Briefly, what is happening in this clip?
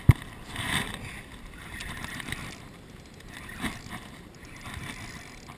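Spinning reel being cranked by hand, with scattered handling clicks and knocks.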